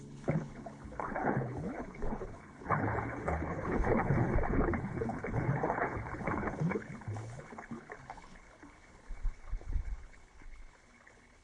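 Water splashing and sloshing in uneven surges, fading out near the end.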